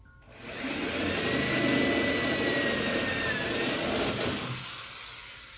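Power drill boring through the steel body panel of a 1964 Chevrolet Impala, opening up an antenna hole a little larger. It runs for about four seconds with a steady whine, then eases off near the end.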